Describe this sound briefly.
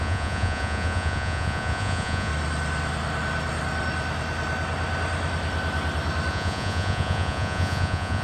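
EMD WDG-4 diesel-electric locomotive working hard as it hauls a container train past.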